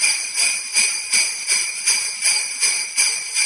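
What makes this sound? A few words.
sleigh bells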